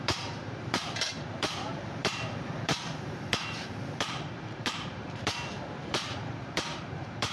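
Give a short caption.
Steady hammer blows on a handled chisel held against a steel plate on an anvil.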